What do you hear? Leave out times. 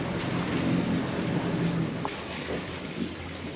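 A sailboat's inboard engine running steadily at low speed as boats come alongside to raft up, with wind on the microphone and people calling out.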